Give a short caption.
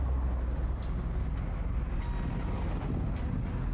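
Busy road traffic, cars and trucks passing close by in a steady loud wash of engine and tyre noise.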